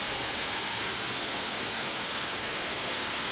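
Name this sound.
rain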